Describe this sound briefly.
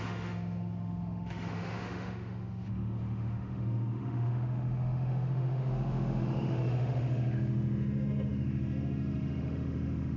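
Boat's LS V8 engine running steadily under way.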